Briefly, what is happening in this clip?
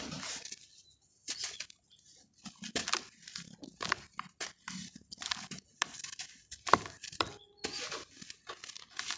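Lumps of moulded ash being crushed and crumbled by hand in a plastic tub with water: a string of irregular gritty crunches and crumbling scrunches with short pauses between squeezes.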